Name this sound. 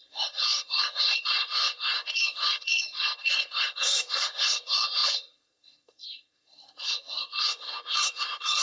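hand saw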